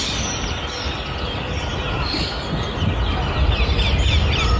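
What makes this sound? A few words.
bird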